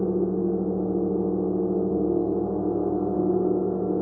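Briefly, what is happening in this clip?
A 36-inch gong played continuously, a dense sustained wash of many overlapping tones at a steady loudness.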